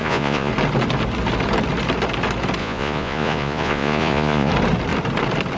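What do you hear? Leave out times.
Steady rain pattering on a car's roof and windows, heard from inside the cabin as an even hiss of many small drop ticks.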